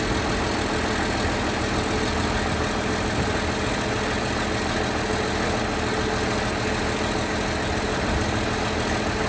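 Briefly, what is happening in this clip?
Large diesel engine idling steadily, with an even low rumble and a constant hum.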